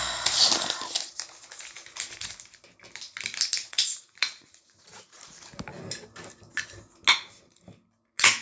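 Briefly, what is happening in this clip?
Aluminium cider can being worked open with fingernails.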